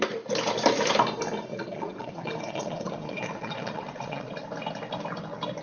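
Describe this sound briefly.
Water with a layer of cooking oil draining from one upturned plastic bottle into another through a joining connector, gurgling steadily.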